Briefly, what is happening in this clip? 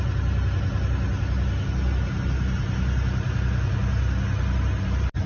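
Ferry's engine running steadily aboard the boat, a loud low drone mixed with the rush of water and wind, broken by a few short dropouts.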